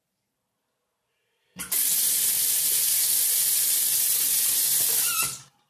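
Bathroom sink tap turned on about one and a half seconds in, water running hard into the basin for about four seconds, then shut off abruptly, with a light knock just after.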